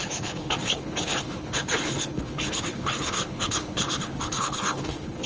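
Felt-tip marker writing on lined notebook paper: a faint run of short scratchy strokes as words are written, starting about a third of half a second in.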